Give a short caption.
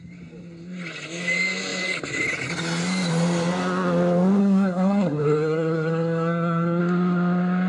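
Skoda Fabia R5 rally cars' turbocharged four-cylinder engines driven hard on gravel in about four passes, the engine note climbing and stepping down with each gear change and lift. Loose gravel sprays from the tyres as the cars slide through the corners.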